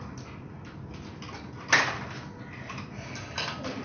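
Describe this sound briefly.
Irregular hard-plastic clicks, taps and knocks as a plastic toy robot dog and its remote are handled on a tiled floor.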